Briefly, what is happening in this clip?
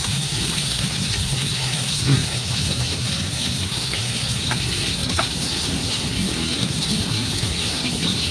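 Whole fish frying in hot oil in a wok, a steady sizzle with a few faint clicks here and there.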